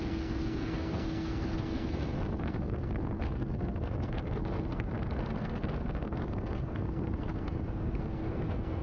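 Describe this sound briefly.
Motorboat engine running steadily at speed, a constant hum under the rush of wind on the microphone and water spraying off the inflatable hull.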